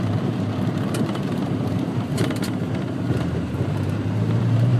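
ATV engine running steadily on the move over a dirt trail, its hum getting a little louder near the end, with a few short rattles and knocks from bumps.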